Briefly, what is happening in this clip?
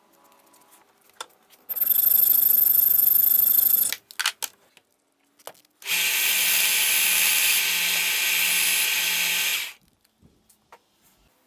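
A run of workshop tool sounds: two bursts of power drilling through small hardwood pieces, boring the pin holes.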